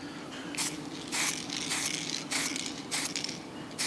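Aerosol can of green spray paint hissing in a series of short bursts, about six in four seconds.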